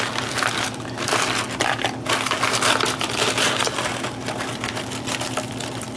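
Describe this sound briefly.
Foil ration packet crinkling and rustling in the hands as it is handled and emptied of crackers.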